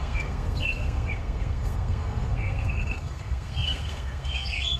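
Small bird chirping in short, quick downward notes repeated every half second or so, with a busier run of higher chirps about three and a half to four and a half seconds in, over a steady low rumble.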